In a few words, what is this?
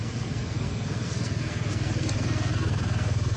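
vehicle engine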